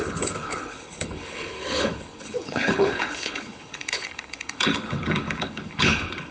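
Scattered light metallic clicks, small knocks and rubbing from hands and tools working on a lawnmower engine around its ignition coil. Right at the end a louder burst of tool noise starts.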